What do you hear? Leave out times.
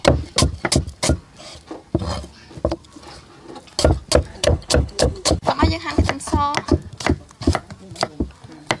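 A cleaver chopping shallots and garlic on a thick round wooden chopping block.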